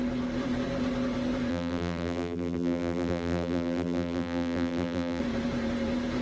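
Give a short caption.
1987 Kawasaki X2 jet ski's two-stroke twin engine running steadily on a stand, fed cooling water by a garden hose.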